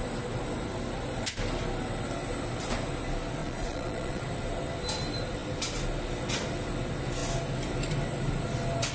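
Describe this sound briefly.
Bakery dough sheeting machine running, its canvas conveyor belt carrying flatbread dough under the rollers.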